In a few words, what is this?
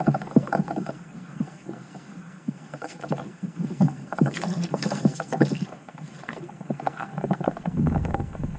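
kayak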